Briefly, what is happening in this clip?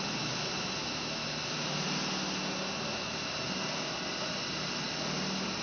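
Factory machinery running steadily: an even mechanical din with several steady high whines.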